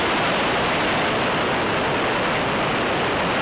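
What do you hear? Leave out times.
Loud, steady rushing airflow over the microphone of a camera mounted on an RC glider in flight, with no clear motor tone.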